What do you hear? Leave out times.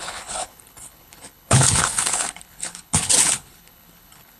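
Cardboard and crinkly paper packaging being torn open and crumpled by hand, a busy, irregular rustling and tearing.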